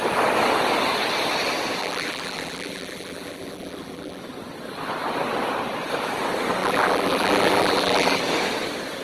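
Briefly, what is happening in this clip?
Small sea waves breaking and washing up a sandy beach.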